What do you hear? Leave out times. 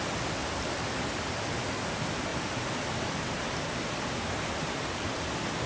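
Water rushing over rocks in a shallow rainforest stream with small cascades: a steady, even rush.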